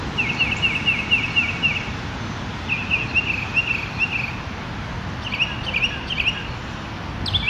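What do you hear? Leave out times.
Northern mockingbird singing: short phrases of quick, high repeated notes, each phrase given a few times before it switches to another, over a steady hiss of rain.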